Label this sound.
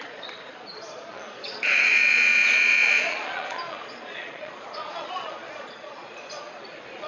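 buzzer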